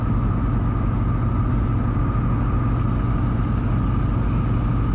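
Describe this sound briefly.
Ford Tri-Motor's radial engines and propellers droning steadily in cruising flight, heard from inside the cabin: an even low rumble with a steady high tone over it.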